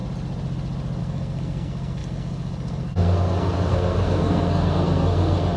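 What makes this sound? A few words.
motor hum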